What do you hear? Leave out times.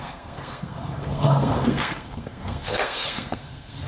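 Two English bulldogs play-fighting over a toy, growling and making rough mouthing noises in irregular bouts.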